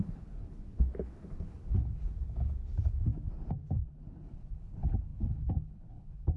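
Camera handling noise: a low rumble with a string of irregular soft knocks and clicks as the camera is moved and set up.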